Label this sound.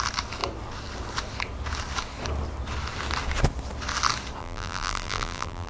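hairbrush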